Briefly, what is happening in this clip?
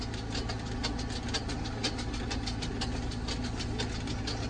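Farm tractor's diesel engine running under way, heard from inside the cab, with steady fast rattling and clatter.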